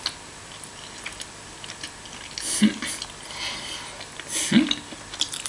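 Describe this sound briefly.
A person chewing a mouthful of quiche with the mouth closed: faint soft, wet chewing noises.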